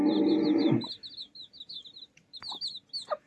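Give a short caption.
Newly hatched chicks peeping without pause in quick, short high chirps.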